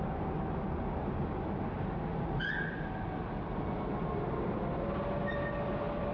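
Port gantry crane machinery running with a steady heavy rumble as it hoists a sling of newsprint reels. A motor whine shifts in pitch about four and a half seconds in, and there is a short high squeal about two and a half seconds in.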